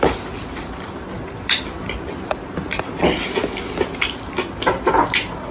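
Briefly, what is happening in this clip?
Close-miked chewing of rice mixed with dal makhani, eaten by hand, heard as many short, irregular wet clicks, with fingers squishing through the food on the plate.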